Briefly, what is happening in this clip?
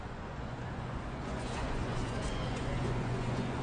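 Street ambience.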